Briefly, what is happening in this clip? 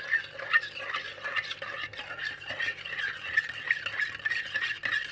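A spoon stirring rapidly in a metal pot of milk, scraping and clinking against the pot's side as yogurt is mixed in. A long bout of stirring, a pause with a few single clinks.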